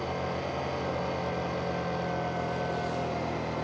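Motorcycle engine running at a steady pace while riding, its note holding even with no revving or gear change.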